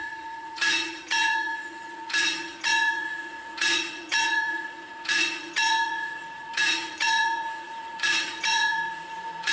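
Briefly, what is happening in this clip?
The two warning bells of an Italian level crossing ringing.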